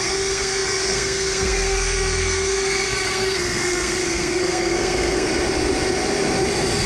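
Zipline trolley pulleys running along a steel cable: a steady whirring whine that dips slightly in pitch partway through. A brief low rumble comes in a couple of seconds in.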